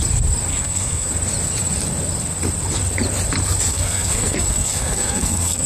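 Steady, unbroken high-pitched trill of insects in the grass, with scattered faint ticks and rustles of a pug puppy moving through the grass.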